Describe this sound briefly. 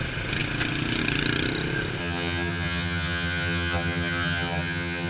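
Motorcycle engine running while riding through slow city traffic.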